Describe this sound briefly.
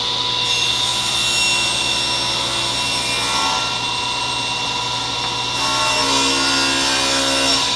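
SawStop table saw running with a steady blade whine, ripping a board along the fence.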